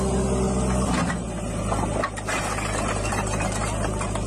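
Diesel engine of a JCB backhoe loader working hard as its boom shoves a stuck, brick-laden tractor trolley, its note changing about a second in. From about two seconds in comes a run of metallic rattling and clatter.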